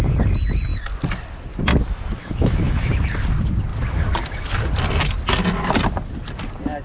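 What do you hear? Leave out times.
Wind buffeting the microphone in a heavy low rumble.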